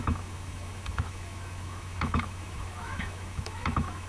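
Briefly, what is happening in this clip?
Computer mouse clicking.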